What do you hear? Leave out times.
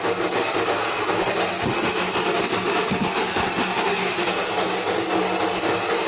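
A 16-year-old iRobot Roomba robot vacuum running steadily on carpet, its motor and roller brush making a steady whirring hiss with a low hum, broken by a few sharp knocks.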